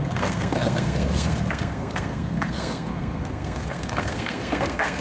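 Skateboard wheels rolling over concrete with a steady rumble, broken by a few sharp clacks of the board.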